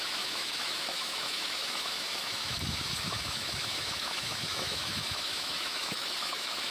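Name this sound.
frying pan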